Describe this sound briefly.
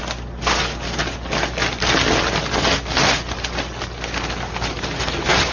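Golden retriever rummaging with its nose in a patterned bag.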